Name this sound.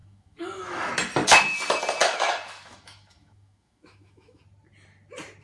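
breaking bowl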